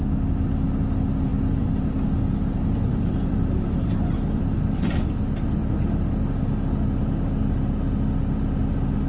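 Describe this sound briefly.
LiAZ-5292 city bus heard from inside, its engine and running gear making a steady low drone.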